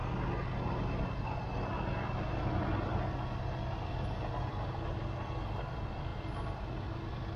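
Semi trucks' diesel engines idling, a steady low hum.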